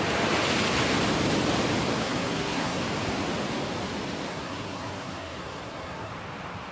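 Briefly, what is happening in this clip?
Small waves breaking and washing up a pebble beach.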